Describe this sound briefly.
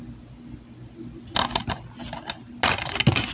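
Plastic DVD case being handled: a string of sharp clicks and snaps.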